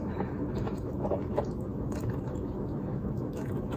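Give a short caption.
Close-up mouth sounds of spaghetti being eaten: noodles slurped and chewed, with scattered short wet clicks and smacks.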